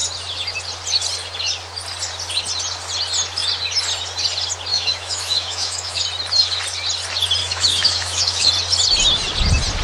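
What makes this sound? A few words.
bird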